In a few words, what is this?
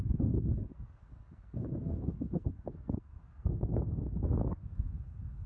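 wind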